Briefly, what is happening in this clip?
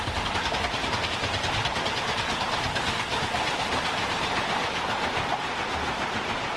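The Great Laxey Wheel, a 72-foot water wheel, turning with a steady rush of water pouring through its buckets.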